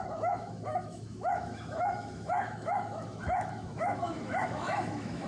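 A dog barking over and over, short pitched barks coming about two a second without letting up.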